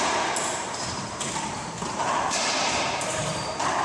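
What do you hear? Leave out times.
A racquetball rally.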